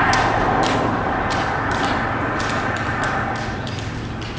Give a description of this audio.
Au bord de la RD 991 dans la côte de Groisin passage de groupes de skieuses à roulettes sur la bande cyclable, bruits de bâtons .